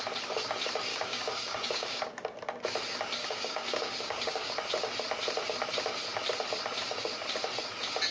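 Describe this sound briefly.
Two small RC servos chattering and whirring as they drive the model's control surfaces back and forth on a low supply voltage, moving with less power.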